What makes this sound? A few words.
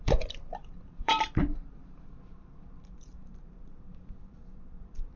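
glass jar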